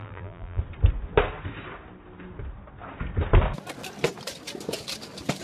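Irregular clanks and knocks of steel weapons striking plate armour and shields in an armoured melee, several in quick succession, the sharpest about one and a half seconds in.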